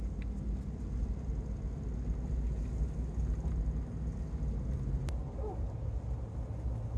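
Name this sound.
truck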